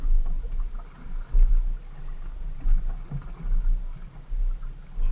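Center-console fishing boat on open sea: low, uneven rumbling and buffeting as water works against the hull.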